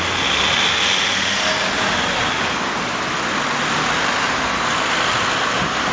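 Village street ambience: road traffic, with cars passing, over a steady background of outdoor noise.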